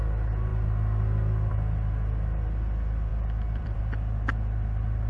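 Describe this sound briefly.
Diesel engines of asphalt paving machinery (paver, roller and dump truck) running steadily with a low, even hum.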